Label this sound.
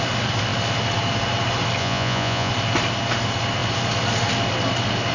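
machine hum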